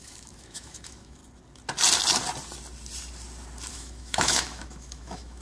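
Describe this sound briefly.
A plastic bag of silicon carbide grit crinkling as it is handled, and loose grit crunching as it is pressed into wet JB Weld epoxy on a pistol grip. The sound comes in short, irregular bursts, about eight of them, with quieter gaps between.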